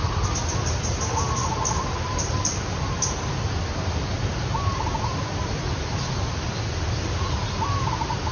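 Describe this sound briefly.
Outdoor ambience.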